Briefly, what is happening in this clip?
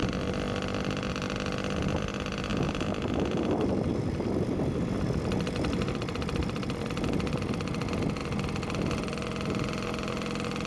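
Engine of a moving motor vehicle running steadily.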